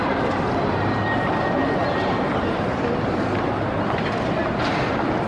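Indistinct background chatter of spectators over a steady outdoor hubbub at an athletics track, with no starting gun yet.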